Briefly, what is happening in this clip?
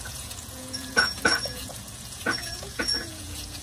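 Onion being cut and the slices dropped into a frying pan of oil and garlic.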